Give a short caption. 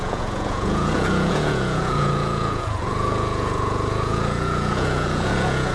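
Motorcycle engine pulling the bike up a steep, loose, rocky trail, its note rising and falling as the throttle is worked, with a high whine that wavers along with it.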